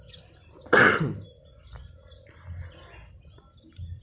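A man clears his throat once, briefly, about a second in. Faint bird chirps sound in the background.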